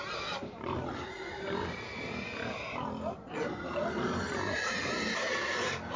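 Pigs in a crowded pen grunting, the noise growing louder in the second half.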